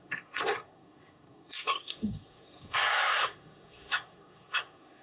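Apple III switched on with a sharp click, then its half-second buzzy startup beep, followed by an Apple Disk II floppy drive spinning with a faint hum and its head clicking softly about every two-thirds of a second as it reads the boot disk, a sign that the drive is working.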